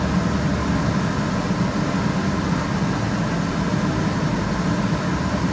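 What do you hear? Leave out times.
Sliced Taiwanese sausages sizzling steadily in a hot nonstick frying pan.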